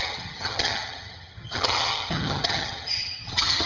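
Squash rally: the ball is struck hard by rackets and hits the walls in sharp cracks about once a second, echoing in the court, with duller thuds in between.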